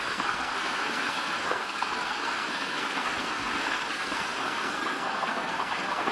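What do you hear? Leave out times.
Water gushing from a tubewell pump's outlet pipe and splashing steadily into a stone water channel over a person bathing under the jet.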